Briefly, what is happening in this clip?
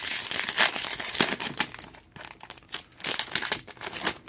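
Foil trading-card pack crinkling as it is torn open and the cards are pulled out.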